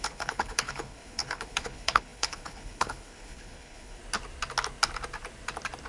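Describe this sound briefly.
Typing on a computer keyboard.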